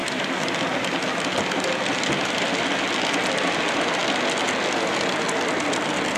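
Model train running past on layout track: a BR blue Class 37 diesel model hauling coaches, its wheels rattling steadily over the rails with faint clicking.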